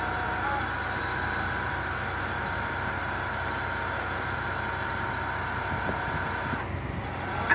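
Crawler-mounted ground-screw driver's engine running steadily with a thin whine on top. The whine cuts off about six seconds in while the engine keeps running, and there is a short click near the end.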